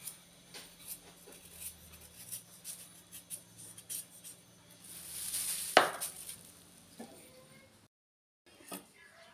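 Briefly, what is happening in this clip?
Kitchen knife scraping the skin off a raw carrot in faint, repeated scrapes and ticks over a steady low hum.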